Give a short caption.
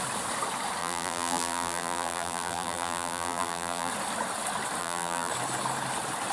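Small, shallow stream running over stones in a narrow channel: a steady rushing, babbling flow.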